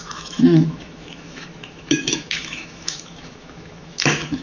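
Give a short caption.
A metal fork clinking and scraping on a ceramic plate as food is picked up: a series of light clinks.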